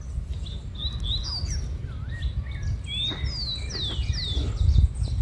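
Birds chirping: a run of short, high whistled notes, most sliding downward in pitch, starting about half a second in and coming thickest in the second half, over a low rumble.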